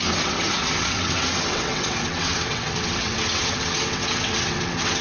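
Water heating in a steel pot on a gas stove, hissing and crackling with many small ticks as it nears the boil, over a steady low hum.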